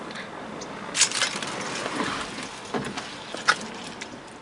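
Car keys jangling and scattered handling clicks as a person climbs into a car through the open driver's door, with a loud thump near the end.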